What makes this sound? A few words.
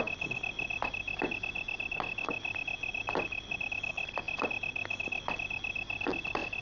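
clicks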